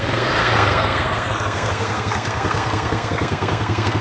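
Small motorcycle engine running as the bike rides up. It gets louder about a second in, then holds a steady, even beat as the bike slows and pulls up.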